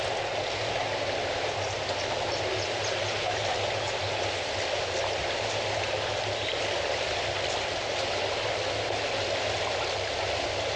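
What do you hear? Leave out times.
Steady rush of moving water, with a low steady hum beneath it.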